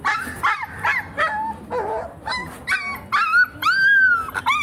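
Puppy whimpering and yelping in a quick series of short, high-pitched cries, with one longer, steadier cry about four seconds in.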